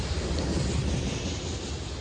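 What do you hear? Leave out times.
CSX coal train's hopper cars rolling past fast and close, a steady rumble and rattle with rapid wheel clicks over the rail joints.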